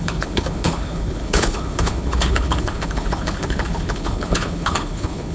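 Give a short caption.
Computer keyboard typing: faint, irregular keystrokes as a command and config lines are typed, with a few louder key presses.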